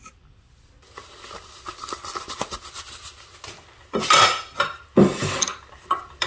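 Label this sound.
circular saw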